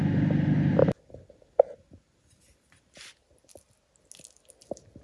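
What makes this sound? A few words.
hum and fork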